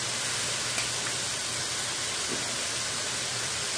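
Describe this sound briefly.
Mushrooms, spinach, bell peppers and onions sizzling in a skillet: a steady, even hiss.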